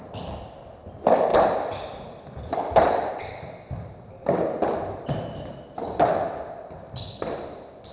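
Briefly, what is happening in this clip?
Squash rally.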